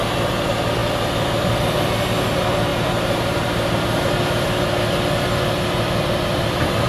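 Steady drone inside a bus cabin from its air conditioning and running vehicle, an even hiss with a faint low hum and no changes.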